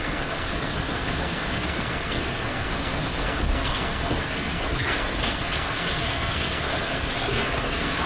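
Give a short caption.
Pan of puttanesca sauce sizzling hard under a heap of freshly drained spaghetti.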